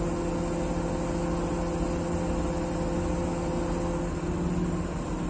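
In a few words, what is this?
crane engine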